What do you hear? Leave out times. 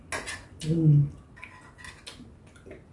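Metal chopsticks and spoon clicking and scraping against a stainless steel compartment meal tray, many light irregular clicks.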